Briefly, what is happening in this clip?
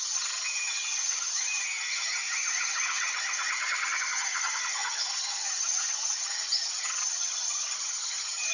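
Forest ambience.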